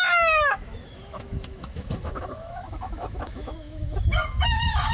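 Chickens: a rooster's crow ends with a falling tail just under a second in, soft clucks follow, and a second long crow begins about four seconds in.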